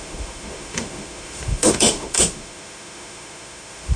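Sharp metal clicks from a hand-operated wire-bending jig as a stainless wire harness is bent on it: one click at the start, a fainter one about a second in, then three quick clicks around two seconds in. A short low thump comes near the end.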